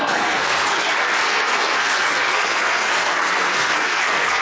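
Audience applauding a comedian's punchline, a steady, dense wash of clapping.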